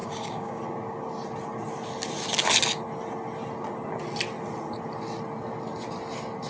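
Eating a burger: soft chewing and bites with rustling of its paper wrapper, heard as scattered faint clicks. The loudest is a short rustling burst about two and a half seconds in. A steady background hum runs underneath.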